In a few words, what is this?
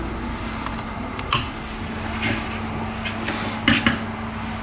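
hand tools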